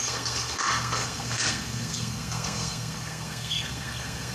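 Two short clinks of steel grille-guard brackets and bolts being handled, about a second in and again just over half a second later, with a few fainter ticks over a low steady hum.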